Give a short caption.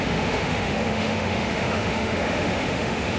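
Electric ceiling fans running with a steady hum and rush of air.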